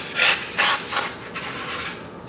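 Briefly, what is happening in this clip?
A knife shaving a block of fish carving foam by hand.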